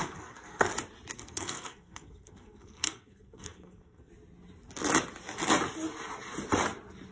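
Autoclave tape being peeled off a folded blue sterilization wrap, heard as a series of short tearing and crinkling sounds, with the wrap rustling as it is handled.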